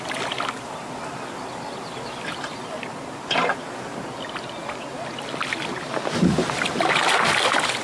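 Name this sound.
fish splash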